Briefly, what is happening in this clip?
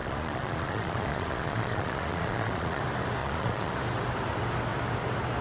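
Hydroelectric generating unit (water turbine and generator) running.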